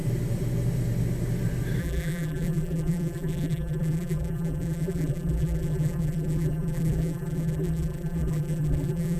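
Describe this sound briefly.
A steady low drone that does not change in level, with a few brief, faint higher-pitched sounds scattered through it; no thunderclap or rolling thunder stands out.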